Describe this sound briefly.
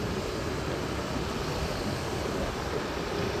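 City road traffic heard from a vehicle moving in traffic: engines running and cars passing.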